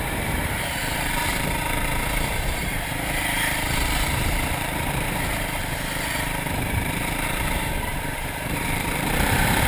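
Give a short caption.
Dirt bike engine, heard from the rider's helmet, pulling hard under throttle with pitch rising and falling.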